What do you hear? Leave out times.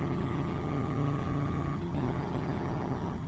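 Tuned Honda CB single-cylinder four-stroke motorcycle engine with a 65 mm piston, running under way at fairly steady revs.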